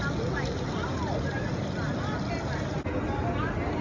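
Steady low rushing noise outdoors, with faint distant voices or chirps over it; the sound changes abruptly about three seconds in.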